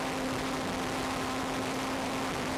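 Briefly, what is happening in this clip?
RC model airplane's motor and propeller heard from a camera mounted on its fuselage, under loud rushing air.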